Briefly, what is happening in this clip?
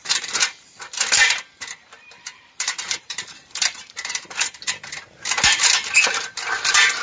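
Aluminium articulated multi-position ladder being folded and handled: irregular metallic clanks, clicks and rattles from its rails and hinge joints, coming in quick clusters.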